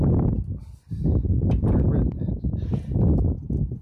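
Quarter-inch ratchet with an 8 mm socket clicking in short runs as a bolt on the air box is loosened, over a loud low rumble.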